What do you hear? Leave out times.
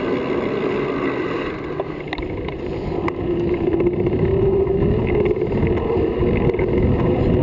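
Wind and road noise on an action camera's microphone riding on a road bike at race speed: a loud, steady rush with a hum that slowly rises and falls as the speed changes.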